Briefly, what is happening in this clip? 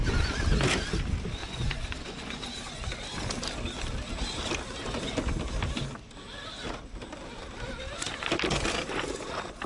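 Yikong YK4083 1/8-scale RC crawler driving over loose beach pebbles.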